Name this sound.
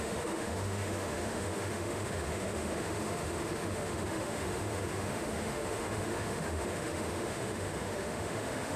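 stream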